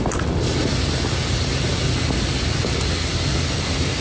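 Pot of pork trotters and ears at a hard boil: a steady hiss of bubbling water and steam, after about 22 minutes of simmering. A short clack near the start and a few faint taps come from chopsticks in the pot.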